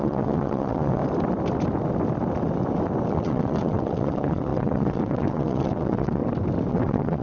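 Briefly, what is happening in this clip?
Steering sled's runners rumbling and scraping over packed snow at speed downhill, with wind buffeting the microphone and scattered small ticks.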